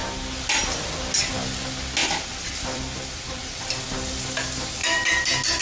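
Steel slotted spoon stirring frying masala and sauces in a steel kadhai, with sizzling and a few sharp scrapes against the pan. Near the end comes a quick run of metallic taps with a ringing tone.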